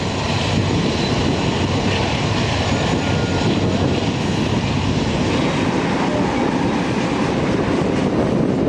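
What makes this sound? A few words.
freight train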